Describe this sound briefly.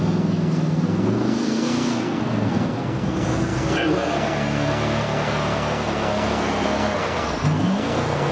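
Engines of off-road trucks revving hard as they push through a deep mud pit, the pitch rising and falling with the throttle.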